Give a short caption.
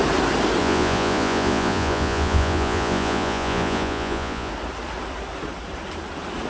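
Sea waves washing against a rocky shore, swelling and easing in slow surges, with wind buffeting the microphone in low thumps.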